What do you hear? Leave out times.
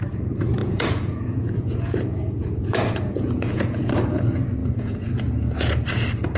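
Cardboard box being opened by hand: a few sharp clicks and taps from the flap and tray.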